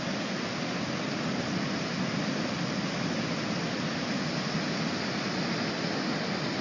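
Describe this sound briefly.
Ocean surf washing on a flat beach, a steady rushing noise with no single wave standing out.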